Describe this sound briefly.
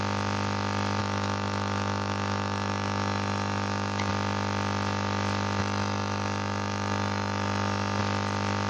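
Steady low hum with a faint buzz of higher tones above it, unchanging throughout.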